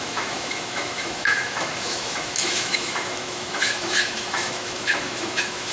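Irregular light metallic clicks and taps of small lathe parts being handled: the top slide and its round swivel plate turned over in the hands, and small screws set down on the table. The sharpest click comes about one and a half seconds in.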